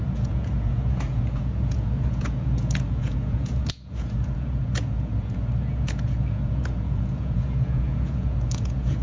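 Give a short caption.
Pink homemade slime squeezed, poked and stretched by hand, giving many small irregular clicks and pops as air pockets in it burst, over a steady low hum.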